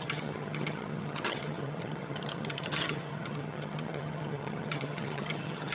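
Small clicks, taps and fabric rustling from hands working an HJC RPHA 70 helmet's padded liner and tucking a headset wire inside it, with two short scraping rustles about one and a half and two and a half seconds in.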